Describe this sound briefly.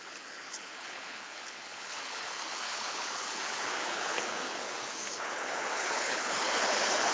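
Ocean surf breaking on a beach.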